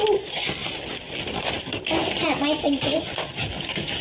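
Stiff card being cut with scissors and handled, rustling and crinkling with small clicks. A child's voice comes in briefly at the start and again in the middle.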